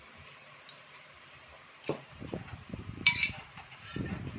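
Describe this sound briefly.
A metal spoon clinking against a ceramic bowl a few times.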